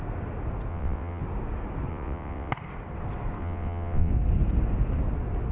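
Strong wind buffeting the microphone in a steady low rumble, despite a furry windshield, over the distant drone of a jet airliner with a faint steady whine. A single sharp click comes about two and a half seconds in.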